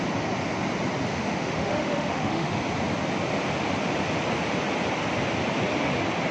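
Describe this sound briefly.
The Alaknanda river in flood, rushing steadily over boulders below the bank.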